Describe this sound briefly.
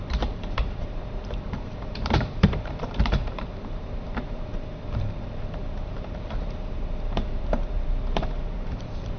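Computer keyboard keys clicking irregularly as shortcuts are pressed: scattered single taps.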